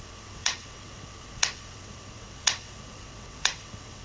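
Pyramid-cased clockwork pendulum metronome ticking steadily, about one tick a second.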